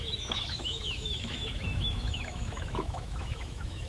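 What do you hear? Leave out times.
Canoe paddle strokes in calm river water, trickling and dripping with each stroke.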